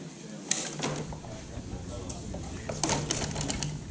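Indistinct voices of people talking in the background, with several short sharp clicks or knocks, a few of them bunched together near the end.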